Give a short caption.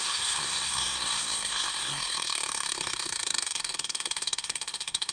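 Bicycle rear hub freewheel ticking as the wheel spins down.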